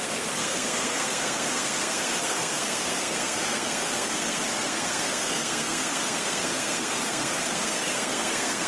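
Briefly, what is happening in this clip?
Hedge Creek Falls pouring down a rock face into its plunge pool, a loud, steady, unbroken rush of falling water. The creek is running high with mountain runoff.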